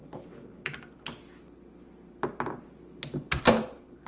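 A chain-reaction machine of wooden track and plastic construction-toy parts running, with a string of light clicks and knocks as balls roll and parts trip. A louder knock comes near the end.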